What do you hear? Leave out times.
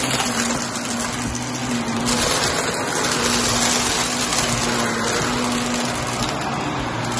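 Shark Navigator upright vacuum cleaner running steadily as it is pushed over a rug, with a hum that comes and goes and small crackles and clicks as it sucks up crunchy debris.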